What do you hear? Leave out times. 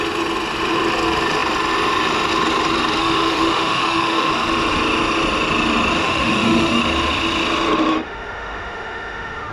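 Curved skew chisel cutting a spinning oak spindle on a Laguna wood lathe: a steady shearing hiss of the cut over the lathe's hum, broken by a few short pauses as the tool is lifted.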